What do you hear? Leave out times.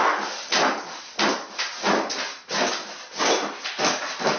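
Camp cot being worked by hand.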